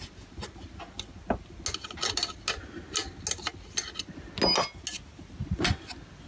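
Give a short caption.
Irregular small metallic clicks and clinks of a feeler gauge and hand tools on the valve rocker of a Honda GX25 engine during a valve-clearance check.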